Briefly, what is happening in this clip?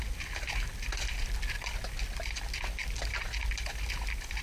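Horses walking over seaweed and stones, heard as a steady run of irregular clicks and knocks from hooves and tack, over a low rumble on the action-camera microphone.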